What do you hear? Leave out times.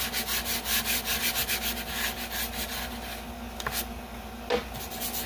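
Chalk pastel being rubbed and blended into paper in quick, continuous back-and-forth strokes, with a few sharp knocks.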